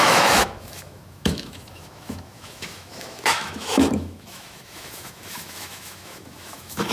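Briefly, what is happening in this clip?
Handheld gas torch burning with a steady hiss as its flame scorches a wooden handle.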